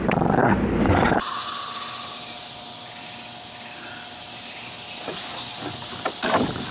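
A small dog growling in bursts while tugging at a toy, loud for about two seconds and then cut off suddenly. Quiet, steady outdoor ambience with a faint hum follows.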